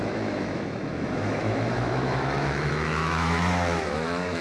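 Pit bike engine revving hard, its pitch climbing as it speeds up, then a few quick rev blips that rise and fall near the end as the bike leaves the ramp and is in the air.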